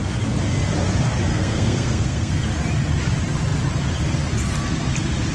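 Steady low rumble with an even hiss, outdoor background noise, with a few faint ticks about four seconds in.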